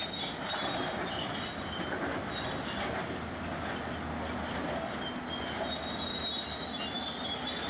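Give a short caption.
Heavy machinery running continuously, with high-pitched metallic squeals and clanks over the engine noise.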